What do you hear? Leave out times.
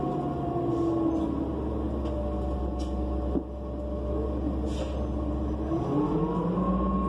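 Engine and ZF automatic transmission of a New Flyer C40LF city bus, heard from inside the cabin, its pitch rising and falling with speed as the bus drives.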